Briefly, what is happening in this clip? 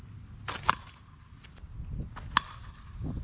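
Metal baseball bat striking pitched balls.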